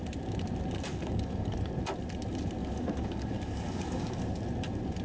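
Hailstones striking the storm-chase vehicle: about a dozen sharp, irregular knocks over a steady low rumble of wind.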